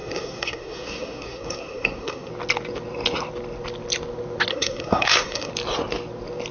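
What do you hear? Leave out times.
Hard-shell corn taco shells being bitten and chewed close up.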